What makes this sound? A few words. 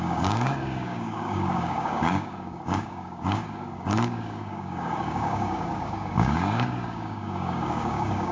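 truck exhaust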